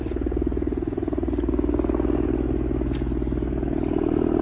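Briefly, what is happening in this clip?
Aircraft engine droning overhead, growing steadily louder as it approaches.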